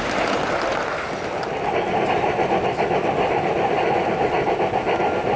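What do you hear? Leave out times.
Gauge 1 (1:32 scale) model train running on the layout track.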